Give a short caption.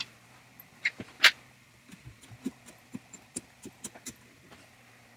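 Light handling noise from working on an electric chainsaw's metal handle and wiring.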